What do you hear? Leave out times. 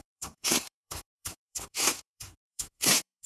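Plastic model-kit runners being handled and laid into a cardboard box.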